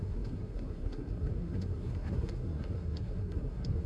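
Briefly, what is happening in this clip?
Steady vehicle drive noise, engine and road drone, while driving on a snowy highway.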